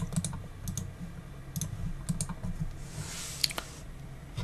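Sparse clicks of a computer keyboard and mouse in small clusters, over a low steady hum, with a short hiss about three seconds in.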